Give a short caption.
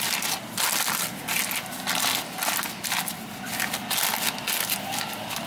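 Plastic cling film crinkling and crackling in irregular rustles as it is stretched over a bowl and pressed down by hand onto the surface of pastry cream.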